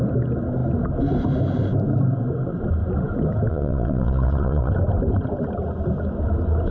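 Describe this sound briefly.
Underwater sound picked up by a diving camera: a steady low rumble and gurgle of water.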